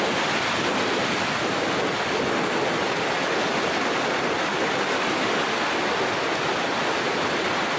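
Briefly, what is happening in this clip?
Small sea waves breaking and washing up a sandy beach.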